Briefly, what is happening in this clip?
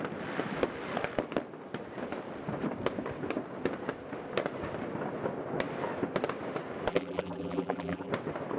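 Many fireworks going off at once across a city: a dense, unbroken crackle of overlapping bangs and pops, with frequent sharp reports standing out.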